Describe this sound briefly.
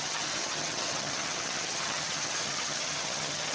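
Heavy rain pouring steadily, a constant hiss with scattered sharp ticks of drops striking nearby surfaces.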